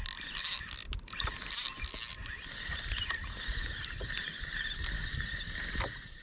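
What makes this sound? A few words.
fishing reel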